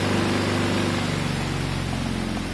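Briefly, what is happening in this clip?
Bench grinder with a buffing wheel polishing a brass bell.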